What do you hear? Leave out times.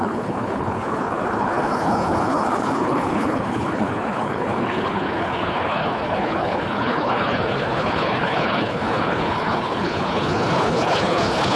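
British Airways Boeing 777-236ER twin-engine jet on final approach.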